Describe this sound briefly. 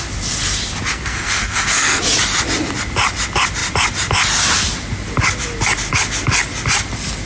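Stylus drawing on an iPad Pro's glass screen: quick ticks of the tip and short scratchy strokes, faint.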